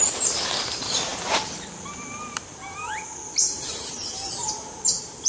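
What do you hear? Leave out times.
Baby macaque giving high-pitched squealing and crying calls in several bouts.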